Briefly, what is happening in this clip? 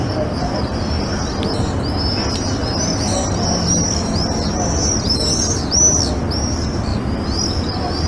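Small birds chirping continuously, many short high chirps overlapping one another, over a steady low background rumble.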